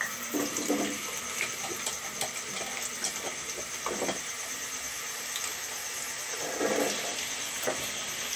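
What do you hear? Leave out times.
Raw potato slices dropped by hand into hot oil in a wok, each landing with a short click or splash over a steady sizzle of frying oil. The sizzle grows louder as the pan fills with slices.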